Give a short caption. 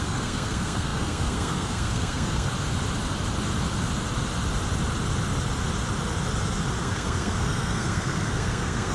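Steady rushing of a high river pouring over a weir and churning in whitewater below.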